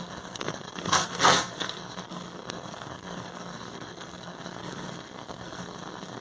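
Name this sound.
hands on food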